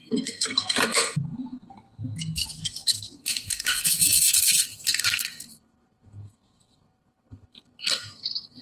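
Wooden sticks topped with foam balls clicking and rattling against each other as they are handled and set down. There are short runs of light clicks, a longer rattling run around the middle, a pause, then a few clicks near the end.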